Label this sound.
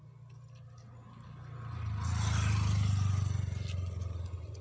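vehicle engine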